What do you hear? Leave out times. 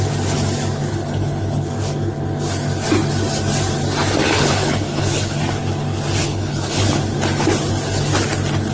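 Metal spoon knocking and scraping against a ceramic plate while mixing raw chicken pieces in their marinade.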